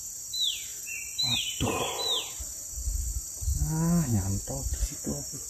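Steady high-pitched insect chorus of crickets, with a bird giving several short whistles that slide downward in pitch in the first half. Around four seconds in there is a brief low voice-like sound with some rumbling.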